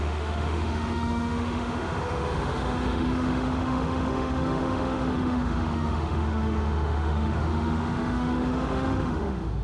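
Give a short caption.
School bus's Navistar DT466-type diesel engine under a road test after a new charge air cooler was fitted, run against a sluggish-power complaint.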